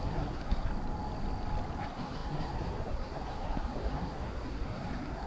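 Water trickling and lapping along the hull of a moving kayak, over a steady low rumble, with a faint high whine.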